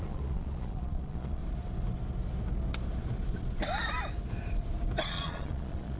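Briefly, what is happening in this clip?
Car driving on a wet road, heard from inside the cabin: a steady low engine and tyre rumble whose pitch drifts up and down.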